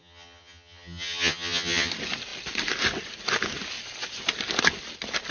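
Newspaper bedding in a worm bin being pulled back and rummaged through: crinkling, rustling paper that starts about a second in, after a few light clicks, and goes on busily.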